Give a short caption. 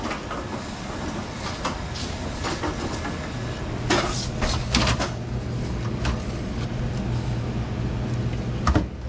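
Plastic shrink-wrap crinkling and tearing as packs of Sprite bottles are pulled apart by gloved hands, with irregular sharp crackles and knocks of the plastic bottles, over a steady low rumble.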